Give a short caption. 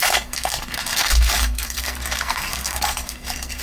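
Plastic wrapper of a trading-card booster pack being torn and peeled open by hand, crinkling irregularly.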